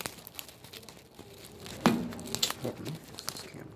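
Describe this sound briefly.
Plastic packet of dried shrimp from a cup of instant noodles crinkling and tearing as it is handled and opened, with scattered light clicks and taps.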